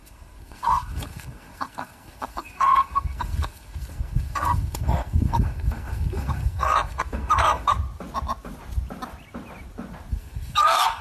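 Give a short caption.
Two black chickens tethered to a post giving scattered short squawks and clucks as they are grabbed.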